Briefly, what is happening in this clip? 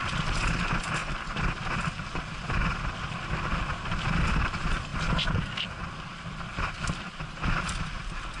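Mountain bike riding fast down a dirt trail: tyres rolling over dirt and roots, with a constant run of irregular rattles and knocks from the bike over bumps, and wind rumbling on the microphone.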